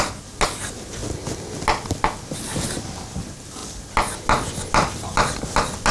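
Chalk tapping on a blackboard while a formula is written: a dozen or so sharp taps, a few scattered at first, then a quicker run from about three and a half seconds in.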